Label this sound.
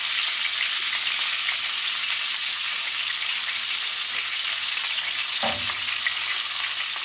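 frying steak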